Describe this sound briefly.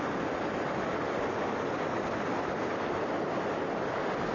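A shallow river rushing over rocks and boulders, a steady, unbroken water noise.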